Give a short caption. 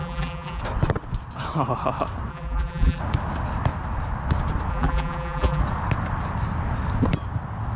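Footballs being kicked and bouncing on artificial turf: a long run of separate sharp thuds at irregular intervals, mixed with footsteps, over a low steady rumble.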